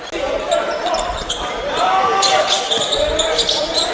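Indoor basketball court ambience: indistinct voices of players and spectators echoing in the hall, with a basketball bouncing on the hardwood floor.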